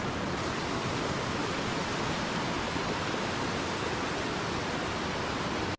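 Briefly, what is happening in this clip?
Waterfall: a steady, dense rush of falling water.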